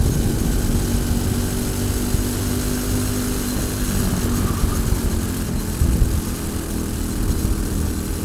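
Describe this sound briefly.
Racing kart's Briggs & Stratton single-cylinder four-stroke engine running at race speed, heard from on board. Its note rises and falls as the driver accelerates down the straights and lifts for the corners.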